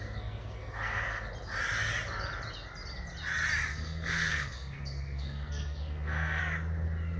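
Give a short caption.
Crows cawing repeatedly.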